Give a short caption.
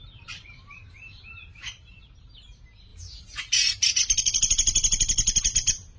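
Sunda pygmy woodpecker (pelatuk beras) calling repeatedly.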